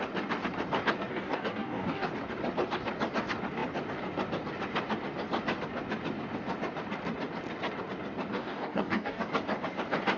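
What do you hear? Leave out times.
Ex-Great Western steam locomotive working a passenger train, its exhaust beats coming as steady, rapid chuffing.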